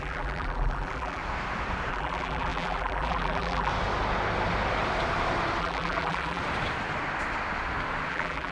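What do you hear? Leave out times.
Four CFM56 jet engines of an Airbus A340-300 at takeoff thrust during the takeoff roll: a steady rushing noise with a low rumble beneath.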